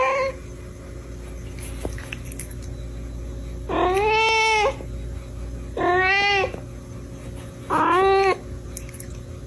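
Domestic cat meowing four times, each call a second or less, the second one the longest and loudest.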